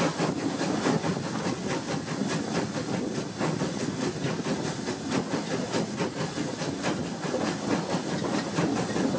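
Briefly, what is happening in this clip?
Steam-hauled train running, heard from an open carriage window: a steady mix of locomotive steam, carriage wheels on the rails and rushing air.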